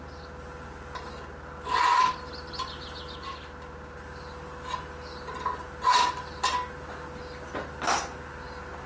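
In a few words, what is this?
sheet metal scraping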